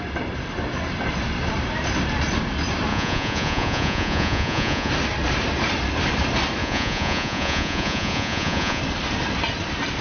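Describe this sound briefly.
Freight train's wagons rolling steadily past at close range: a continuous rumble with the wheels clattering over rail joints in an unbroken run of clicks.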